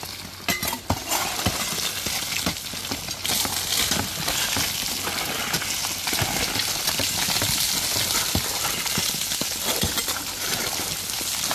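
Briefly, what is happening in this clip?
Rock cracking and clattering as it is broken loose from a soft, fractured cliff face.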